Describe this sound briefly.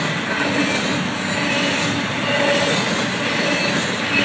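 Florida East Coast Railway intermodal freight train rolling past at a steady speed, its flatcars of containers and truck trailers making a continuous, even rolling noise.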